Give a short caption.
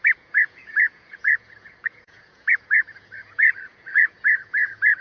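European bee-eaters calling.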